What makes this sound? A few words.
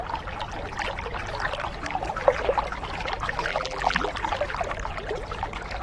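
water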